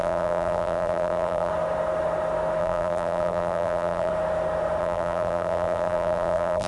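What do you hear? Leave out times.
Ganesh GT-4480 heavy-duty engine lathe running under power feed: a steady whine from its gear drive over a low hum.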